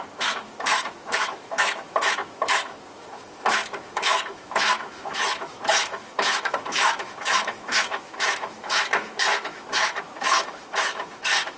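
Hand ratchet with a socket extension tightening a bolt, its pawl clicking in a steady run of short strokes about two to three a second, with a brief pause about three seconds in.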